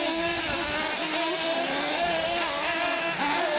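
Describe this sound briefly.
Several 1/8-scale nitro RC trucks and buggies racing, their small glow-fuel engines whining and revving up and down as they go around the track.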